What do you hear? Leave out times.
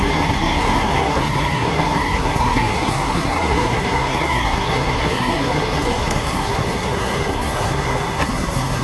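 A large engine running steadily with a low hum.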